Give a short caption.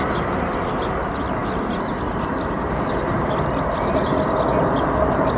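CRRC Bison electric locomotive running on the test track.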